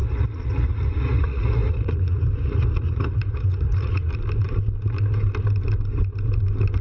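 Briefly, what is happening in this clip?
Mountain bike rolling fast over a dirt trail: a loud, steady low rumble of wind and tyre noise on a camera mounted by the front wheel, with frequent clattering knocks from the bike over bumps.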